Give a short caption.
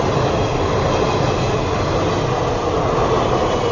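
Indian Railways passenger coaches running past at speed, a steady loud rush and rattle of wheels on the track.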